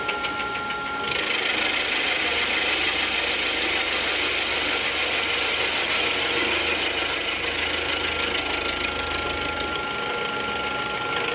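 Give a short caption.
End mill on a Rottler F90Y CNC machine cutting into an engine block's head gasket deck, circling a water hole to open it up for repair.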